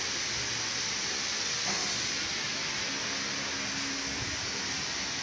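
Steady, loud hiss of factory background noise, with a faint low hum underneath.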